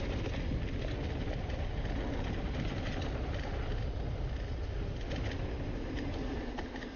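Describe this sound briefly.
Mountain bike riding fast down a dirt trail: steady wind rush on the camera microphone and tyres rolling over dirt and rocks, with frequent small knocks and rattles from the bike.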